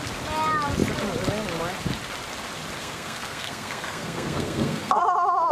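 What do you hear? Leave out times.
Steady rain falling.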